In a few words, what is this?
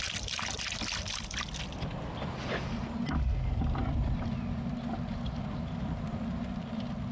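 liquid pouring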